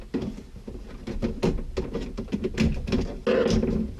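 Plastic centre dash air vent of an EF Honda Civic being pried out with a screwdriver and pulled free: a series of plastic clicks and knocks, the loudest about three seconds in and again half a second later.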